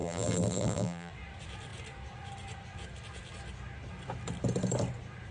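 Small metal tools clinking and rattling on a phone-repair bench, in two short bursts of rapid clicks: about a second long near the start, and a shorter one about five seconds in.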